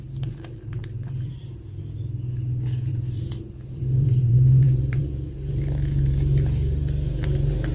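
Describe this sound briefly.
Sheet of lined notebook paper being folded and creased by hand: scattered crinkles and scrapes as the folds are pressed.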